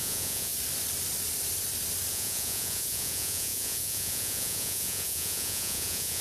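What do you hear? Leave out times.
Gravity-feed paint spray gun hissing steadily as compressed air atomises paint.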